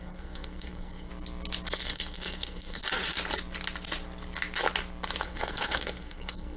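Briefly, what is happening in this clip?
A foil hockey card pack (2013-14 Upper Deck Series 1) being torn open and crinkled by hand, in several irregular bursts of tearing and crackling.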